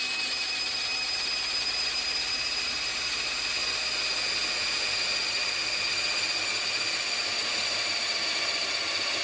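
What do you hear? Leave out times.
Cordless drill running at a steady speed with a high whine, spinning polyurethane longboard wheels while a round file rasps against them, cutting grooves.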